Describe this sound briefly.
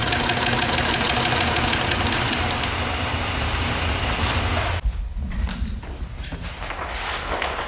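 Industrial sewing machine stitching a seam through layers of upholstery fabric at a steady speed: a fast, even run of stitches over the motor's hum.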